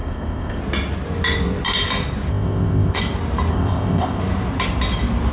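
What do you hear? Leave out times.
Kitchen cookware and utensils knocking and clinking: a string of sharp clicks and knocks.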